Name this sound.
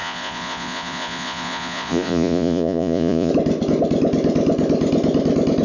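motorcycle engine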